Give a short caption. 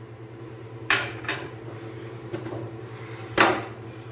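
Spoon and ceramic tableware clinking as food is served at the table.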